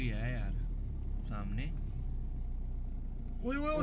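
Steady low drone of a car's engine and running gear heard from inside the cabin while driving.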